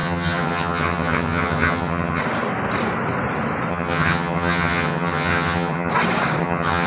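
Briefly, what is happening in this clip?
Cow being milked by hand.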